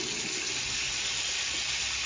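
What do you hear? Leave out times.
Water running from a basin cold tap into the sink, the tap opened and closed repeatedly so that the flow swells and drops back. There is no pipe-hammer banging as the tap is shut off, the sign that the new ceramic disc spindle has cured the water hammer.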